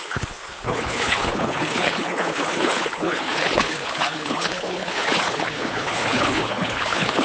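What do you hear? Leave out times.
Shallow, stony forest creek running, with the splashing of people wading through the water.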